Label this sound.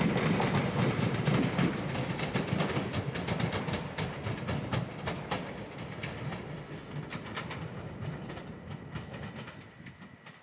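train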